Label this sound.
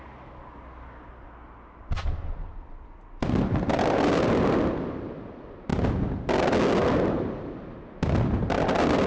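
fireworks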